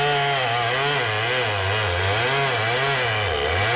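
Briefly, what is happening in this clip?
Gas chainsaw cutting into a large conifer trunk at full throttle, its pitch dipping and recovering as the chain bogs in the cut.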